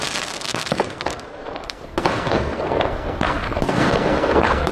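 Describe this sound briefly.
Fireworks show: a dense, continuous run of launches, bangs and crackling bursts, beginning sharply with the first launch.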